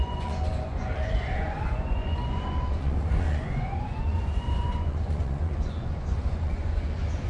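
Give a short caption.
Ocean Express funicular car running with a steady low rumble, heard from inside the carriage.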